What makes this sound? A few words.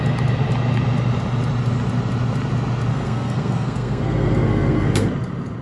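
convection oven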